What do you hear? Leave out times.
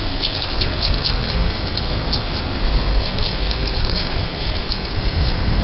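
European hedgehog crunching dry kitten-food kibble from a plate, a steady run of small irregular crunches and clicks.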